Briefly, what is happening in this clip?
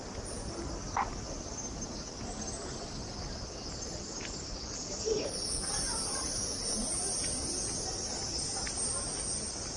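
Cicadas droning steadily in the street trees, a high, even buzz over low town background noise, with a few faint taps.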